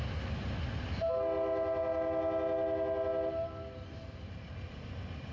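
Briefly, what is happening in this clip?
Amtrak GE Genesis diesel locomotive sounding its horn for the grade crossing.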